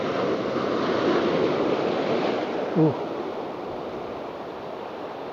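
Ocean surf breaking and washing over shoreline rocks. The wash is loudest in the first few seconds and dies away.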